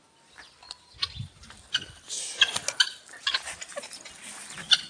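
Farmyard poultry clucking and calling in short, scattered squawks from about two seconds in, after a few faint knocks.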